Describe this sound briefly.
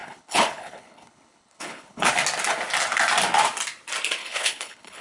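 Small crinkly packaging from a toy blind box being handled and opened.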